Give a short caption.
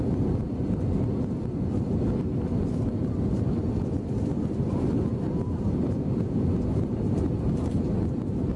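Steady cabin noise inside an Airbus A320neo on approach: a deep, even rush of air over the fuselage mixed with the hum of the engines, with a faint thin whine above it.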